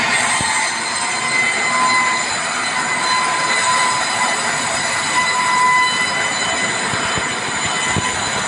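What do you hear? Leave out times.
Band sawmill cutting an unbarked meranti log.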